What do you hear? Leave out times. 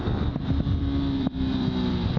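Yamaha R15 V3's 155 cc single-cylinder four-stroke engine ridden hard around a track. It revs up, drops back and climbs again over and over through the corners and gear changes, with a constant rush of wind noise underneath.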